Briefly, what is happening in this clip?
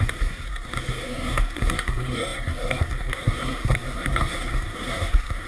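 Kawasaki KDX 200 dirt bike's two-stroke single-cylinder engine revving up and down again and again as it is ridden through snow, the pitch rising and falling with each throttle blip and gear change.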